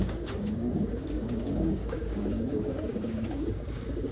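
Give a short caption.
Domestic pigeons cooing in their loft: many birds overlapping in a low, continuous cooing, with a few faint clicks.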